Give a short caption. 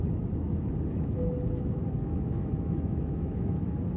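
Steady, loud jet engine noise and airflow of an Airbus A320 climbing out just after takeoff, heard inside the cabin at a window seat over the wing.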